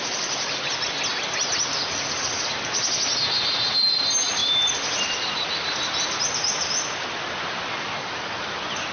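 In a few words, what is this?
bird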